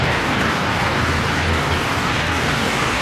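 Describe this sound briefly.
Steady rain falling on an umbrella and the wet street, with traffic running on the wet road.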